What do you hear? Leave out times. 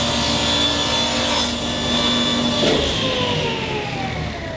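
Table saw running, faint, while a mitre sled carrying a workpiece is pushed through the blade.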